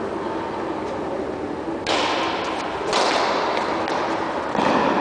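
Badminton rackets hitting a shuttlecock in a rally: three sharp hits roughly a second apart, starting about two seconds in, each ringing on in the echo of a large sports hall, with a couple of fainter clicks between.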